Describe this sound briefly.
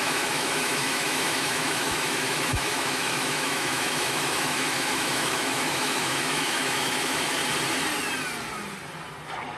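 Shop-vac running steadily, giving the suction for a Squeaky Clean MK3 record-cleaning machine's vacuum arm as it sucks cleaning solution off a hand-turned vinyl record.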